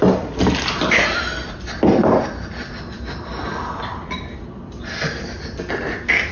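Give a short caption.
Cereal bowls, spoons and cereal knocking and clattering on a wooden kitchen table: several sharp knocks early on.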